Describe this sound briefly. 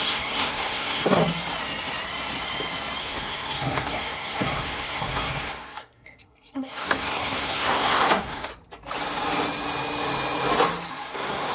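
Cordless drill with a cleaning attachment run against the steel floor pan of a Rover SD1, cleaning it up ready for welding.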